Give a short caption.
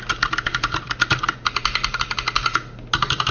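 Fast, continuous typing on mechanical keyboards in a switch sound test.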